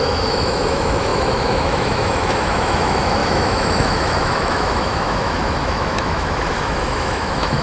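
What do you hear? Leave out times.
Model steam boat's gas-fired boiler and small two-cylinder steam engine running with a steady hiss and no distinct beat. It is running quietly, with its burner low on gas.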